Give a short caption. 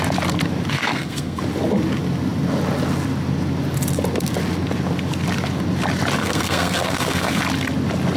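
Gritty concrete chunks crumbling and being mixed by hand in a tub of water.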